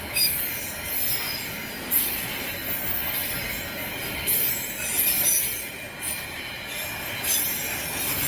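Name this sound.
freight train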